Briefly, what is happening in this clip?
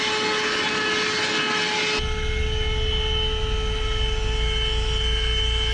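Small handheld 12-volt car vacuum, powered from the cigarette lighter, running steadily with a constant whine as it is worked over floor carpet; it is low-powered.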